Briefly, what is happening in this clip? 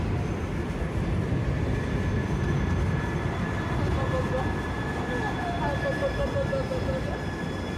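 Busy city-street ambience with a tram running nearby.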